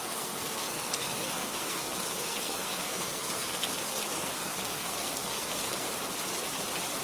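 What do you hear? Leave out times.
Steady rain: a dense, even hiss of falling rain with fine separate drop hits, unchanging throughout.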